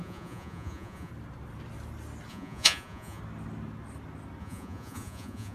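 Steady low mechanical hum, with a single sharp click about three seconds in.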